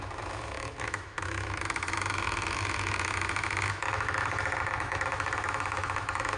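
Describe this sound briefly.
Marimba played with mallets in a fast, dense stream of strokes, in several phrases separated by brief breaks.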